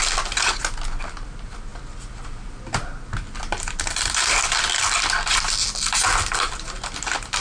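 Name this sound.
foil wrapper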